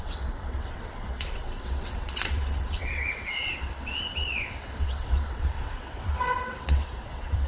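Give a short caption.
Small songbirds giving short, high chirps now and then at a garden feeder, with scattered light clicks and taps between them.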